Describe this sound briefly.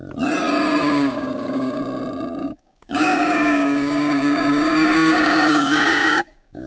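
Wild boar piglets calling.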